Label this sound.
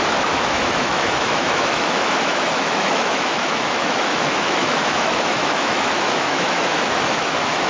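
stream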